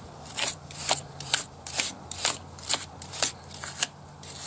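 Wire brush scrubbing a corroded car battery terminal: a rhythmic run of rough scratching strokes, about two a second, to scour off the corrosion.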